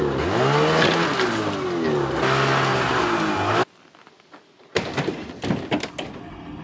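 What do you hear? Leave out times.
Ski-Doo snowmobile engine revving as it is ridden up the ramp into an enclosed trailer, its pitch rising and falling several times.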